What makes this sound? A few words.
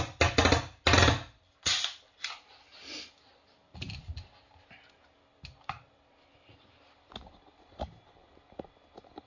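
launcher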